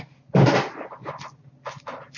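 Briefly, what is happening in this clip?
Sealed hockey card packs from a 2014-15 Upper Deck Black Diamond box rustling and crinkling in short irregular bursts as they are handled and set down on a glass counter.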